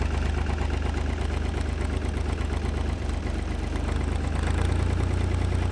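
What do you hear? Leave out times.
1974 Long 350 diesel tractor engine cold-starting.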